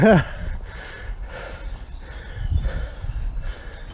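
A man breathing hard in repeated breathy huffs as he scrambles up a steep earth bank, with low thumps around three seconds in.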